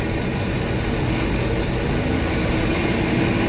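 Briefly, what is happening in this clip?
Volvo B9R coach's rear-mounted diesel engine and road noise heard from inside the passenger saloon, running under way. The engine note holds, drops and climbs again as it changes gear.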